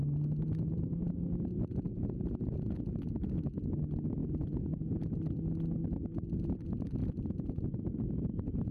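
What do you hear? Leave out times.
Motorcycle engine pulling through the gears.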